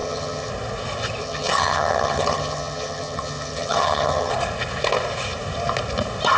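A tennis ball bouncing on a clay court several times between points, as sparse sharp knocks over faint crowd murmur.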